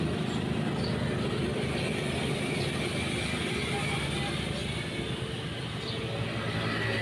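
Steady low background rumble, with a few faint high chirps of small birds over it.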